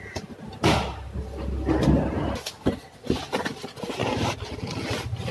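Rustling and handling noise as a bucket-seat cover is pulled and pressed down over the seat foam by hand, with a sharp knock about a second in.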